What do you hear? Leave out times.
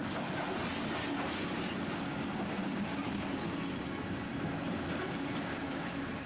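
Freight train passing.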